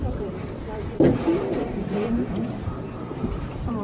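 A single sharp knock about a second in, over faint low murmuring.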